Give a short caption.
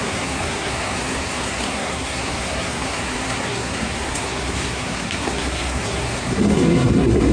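Heavy rain falling steadily on a wooden deck and the surroundings, with thunder.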